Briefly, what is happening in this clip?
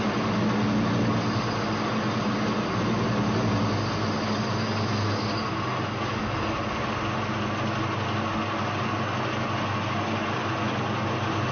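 Metal-turning lathe running steadily, its spindle turning a metal workpiece in the chuck, a loud, even machine hum with a thin high whine that comes and goes.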